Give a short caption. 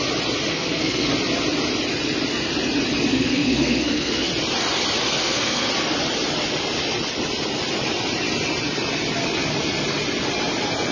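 Boeing C-17 Globemaster III transport's turbofan jet engines running loud and steady as the plane moves along the runway, heard from right on the aircraft with rushing wind over the microphone.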